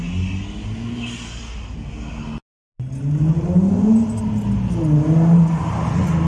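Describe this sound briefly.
Car engines driving past: one engine accelerating with rising pitch, a brief dropout.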